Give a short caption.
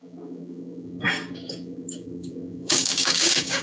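Kitchen prep sounds: scattered knocks and clicks as Brussels sprouts are trimmed with a knife on a wooden cutting board and set into a metal roasting tray.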